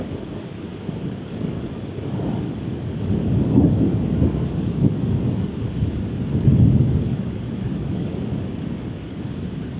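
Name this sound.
thunder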